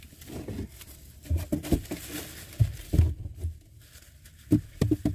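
Scattered knocks, clicks and light rustling of things being handled at close range, with a few low thuds.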